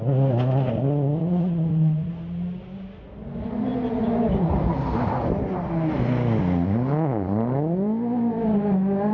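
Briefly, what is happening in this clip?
A 2015 World Rally Car's 1.6-litre turbocharged four-cylinder engine at stage pace. The engine note climbs hard, drops in steps at each gear change, and dips and rises again as the car brakes for bends and powers out of them.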